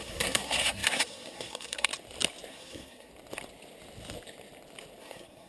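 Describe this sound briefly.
Running footsteps pushing through dense undergrowth: heavy thuds of strides, with brush swishing and twigs crackling underfoot.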